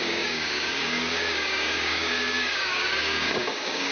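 Electric drill with a 1/4-inch bit running steadily as it bores a hole through plywood; the pitch sags slightly under load near the end, and the low motor hum drops out about three and a half seconds in.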